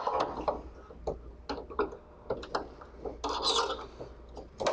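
Screwdriver and hands working inside a sheet-metal equipment housing to remove an illumination bulb: irregular scraping and rubbing with sharp clicks, in several bursts.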